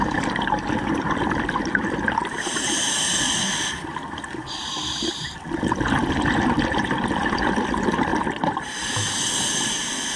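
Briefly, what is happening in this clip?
Scuba diver breathing through a regulator, heard underwater.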